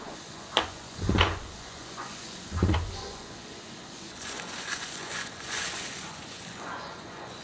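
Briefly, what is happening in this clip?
Unboxing handling noise: a few sharp taps and two dull thumps as the cardboard box is handled on the table.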